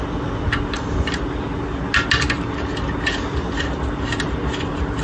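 Hand screwdriver turning screws in the metal mounting frame of a round LED headlight: faint metallic clicks and scrapes, the sharpest pair about two seconds in, over a steady low hum.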